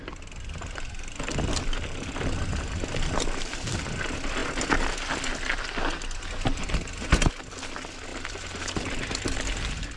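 Mountain bike ridden over rough trail: tyres on dirt and rock, with the bike rattling and many sharp knocks over bumps, over a steady low rumble.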